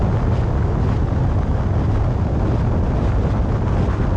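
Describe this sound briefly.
Steady wind noise buffeting a car-mounted camera's microphone at highway speed, about 115 km/h, deep and rumbling, with the car's road noise beneath it.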